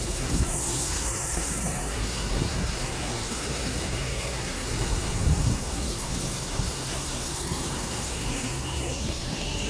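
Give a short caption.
Steady outdoor city din: road traffic and wind buffeting the phone's microphone in low bumps, with faint voices of passers-by.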